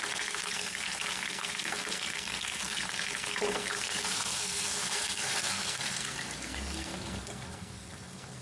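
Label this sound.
frying oil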